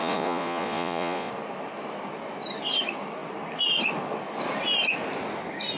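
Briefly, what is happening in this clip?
Australian Reed-Warbler singing faintly: short, high chirping notes in small scattered clusters.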